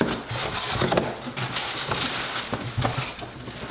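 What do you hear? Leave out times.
A blade slitting packing tape on a large cardboard box, the cardboard flaps being pulled open, and crumpled paper packing rustling inside. It is a scratchy, rustling sound with several sharp knocks of cardboard.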